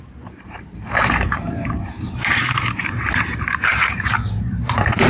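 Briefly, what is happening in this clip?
Cardboard toothpaste cartons being handled and torn open by hand, with packaging crinkling and small plastic tubes knocking into a plastic tray, in irregular rustles and clicks.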